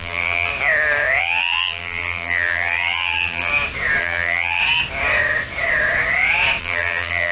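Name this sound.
bird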